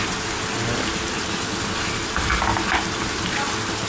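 Raw mango slices and lumps of jaggery sizzling in a frying pan as they are stirred with a spatula, with a few short clicks and scrapes of the spatula against the pan a little past halfway.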